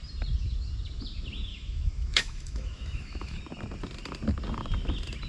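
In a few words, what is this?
fishing cast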